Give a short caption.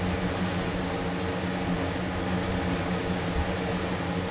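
Steady machine hum: a constant low drone with a few fixed tones over an even hiss, like a running fan or air-conditioning unit, unchanging throughout.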